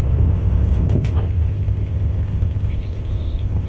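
The diesel engine of an enclosed lifeboat runs steadily, heard from inside its cabin while the boat manoeuvres. A couple of brief sharp clicks come about a second in.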